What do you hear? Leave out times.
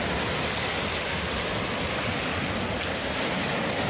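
Small sea waves breaking and washing up a sandy shore.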